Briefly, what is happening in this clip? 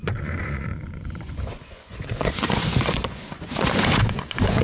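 Car driving along a rough single-track road, heard from inside the cabin as a steady low rumble.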